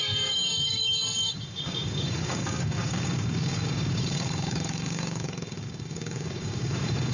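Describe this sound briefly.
Many small motorcycles and scooters riding past in a slow column, their engines running together in a steady low rumble.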